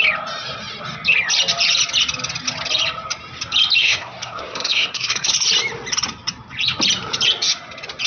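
A flock of budgerigars chirping and chattering in quick, overlapping bursts. The chatter dies down near the end.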